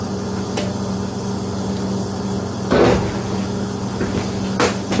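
A lump of raw sausage set down into an empty metal skillet: one dull thump about three seconds in, with a faint click before it and another near the end, over a steady low hum.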